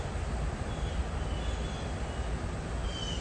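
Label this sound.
bird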